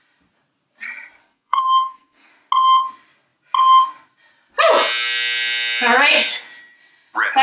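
Workout interval timer counting down: three short beeps a second apart, then a long buzzer-like tone of about two seconds marking the end of the work interval.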